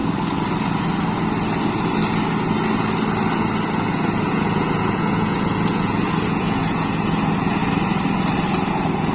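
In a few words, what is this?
riding mower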